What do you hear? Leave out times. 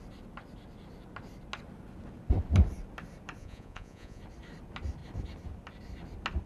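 Chalk writing on a chalkboard: a run of short taps and scratches as the chalk strikes and drags across the board.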